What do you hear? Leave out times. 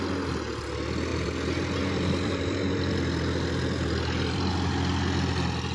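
Sonalika tractor's diesel engine running under load as it churns through a flooded, muddy paddy field.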